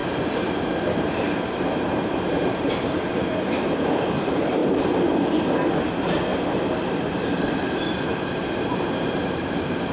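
Inside a PATH PA5 subway car in motion: the steady rumble of wheels and running gear on the track, with scattered sharp clicks from the rails and a louder swell about five seconds in.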